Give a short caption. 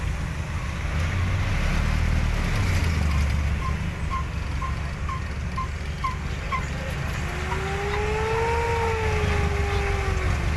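Ride noise of a moving road vehicle with its window open: a steady low engine and road rumble with wind.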